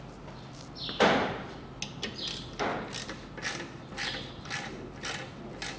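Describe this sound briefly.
Ratchet wrench working a bolt on an air compressor's cylinder head: two sharp metal knocks.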